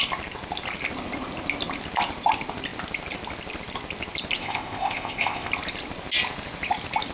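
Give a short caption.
Coil whisk stirring milk in a stainless steel pot, its wire clicking and tapping against the metal in quick irregular strokes, with the slosh of the liquid.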